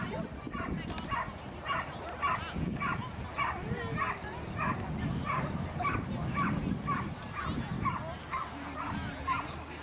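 Border collie barking in short, high yips at a steady pace of about two a second, kept up throughout as it works an agility course.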